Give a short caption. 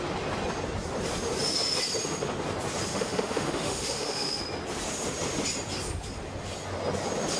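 Freight train cars rolling past, their wheels rumbling on the rails with high-pitched wheel squeal coming and going.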